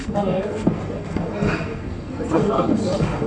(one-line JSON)
{"title": "Déjeuner Anglais, Snape, 6-4-22", "date": "2022-04-06 12:34:00", "description": "Typically polite english clientelle at lunch overlooking the River Alde and its reed beds. The mics are on the floor. Most of the people are on the left and the kitchen door is on the right.\nMixPre 6 II with 2 Sennheiser MKH 8020s", "latitude": "52.16", "longitude": "1.50", "altitude": "3", "timezone": "Europe/London"}